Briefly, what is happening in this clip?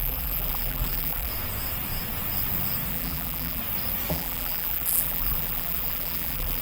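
Insects chirping steadily in a fast, even pulse.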